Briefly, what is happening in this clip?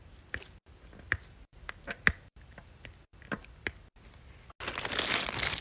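Diamond-painting drill pen setting resin drills one at a time onto the adhesive canvas.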